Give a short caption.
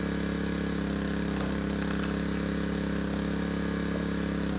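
Small gasoline engine of a hydraulic log splitter running steadily, its pitch sagging briefly a few times as the ram is pushed through logs.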